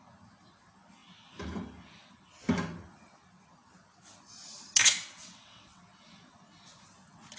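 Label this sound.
fork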